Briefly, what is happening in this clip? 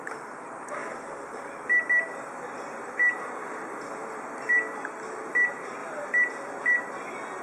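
A colour photocopier's touchscreen control panel beeping as its buttons are pressed: a dozen or so short, same-pitched key beeps at irregular intervals, some in quick pairs, over a steady background hum.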